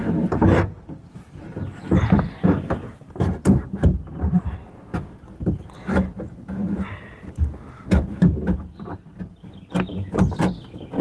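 Irregular knocks, clacks and scrapes as the door lock assembly is worked into a Nissan Versa door's inner cavity by hand, the parts bumping the inside of the door.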